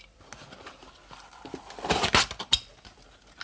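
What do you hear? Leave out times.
Black waders being handled and rubbed close to the microphone: irregular rustling and scraping.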